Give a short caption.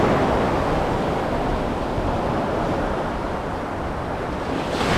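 Small waves breaking and washing up a shallow sandy beach.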